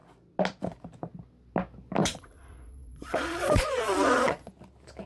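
Empty plastic water bottle being handled, its thin plastic giving a few sharp crackling clicks. About three seconds in, a hissing rush with a wavering squeak lasts about a second, with a sharp click in the middle of it.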